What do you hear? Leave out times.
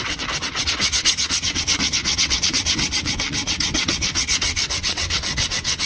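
A Scheppach bench sander's motor hums steadily as a wooden cleaver handle is pressed against its sanding disc.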